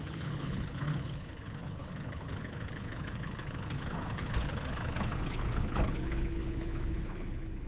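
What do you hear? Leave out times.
A 4WD's engine running at low revs as it crawls over a deeply rutted dirt track, the pitch shifting as it works over the ruts.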